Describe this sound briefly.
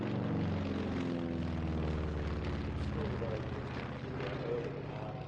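Avro Anson Mk I's twin Armstrong Siddeley Cheetah radial engines on a low display pass.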